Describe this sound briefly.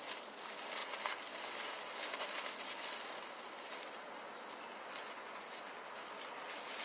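Mole cricket calling, a steady high buzz that never breaks, with faint rustling of a plastic bag now and then.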